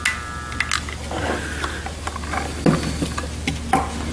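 Transformer-type soldering gun buzzing as solder is fed into a wire splice, cutting off about a second in as the gun is shut off. It is followed by a few sharp clicks and taps, the loudest two near the end.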